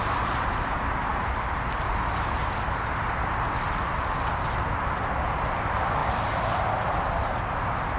Petroleumhavenweg, Amsterdam, Nederland - Wasted Sound Alkion
With the wasted sounds project I am searching for sounds that are unheard or considered as noise.